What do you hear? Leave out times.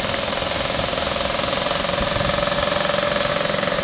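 Motor scooter engine running steadily as it rides.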